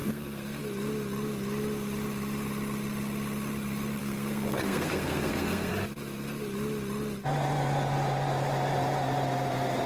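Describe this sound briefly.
Engine sound of heavy construction machinery, mostly a steady idle.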